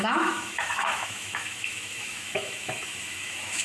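Cooking oil poured from a bottle into an empty non-stick kadai: a faint hiss with a few light ticks in the first three seconds.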